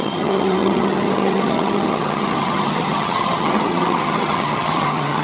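Large tour bus's diesel engine pulling up a steep hill as it approaches, running in a steady drone with slight changes in pitch, over general traffic noise.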